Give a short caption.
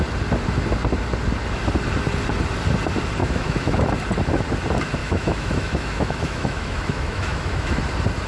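A car driving along, its engine and road noise steady, with some wind.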